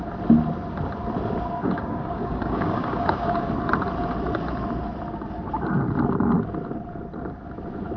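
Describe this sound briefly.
Wind rushing over the microphone of a hang glider in flight.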